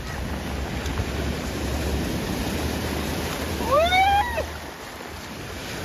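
Steady rushing outdoor noise with a low rumble from wind buffeting the microphone; the rumble drops out for a moment near the end. About three and a half seconds in, one short vocal sound rises and then falls in pitch over it.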